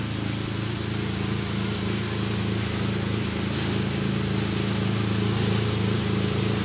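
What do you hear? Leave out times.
Miniature-railway locomotive's engine running with a steady hum as the passenger train approaches, growing gradually louder.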